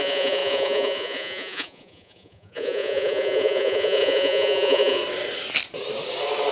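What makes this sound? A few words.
drill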